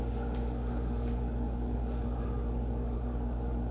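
A steady low droning hum with no distinct events.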